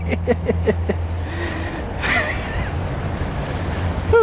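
Golf cart driving along a paved cart path with a steady low motor hum. The hum cuts out about two seconds in and returns near the end. A quick run of about eight short sharp sounds comes in the first second, and a short falling pitched sound comes near the end.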